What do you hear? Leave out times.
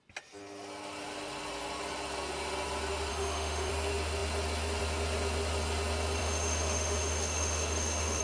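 Small metal-working lathe switched on with a click.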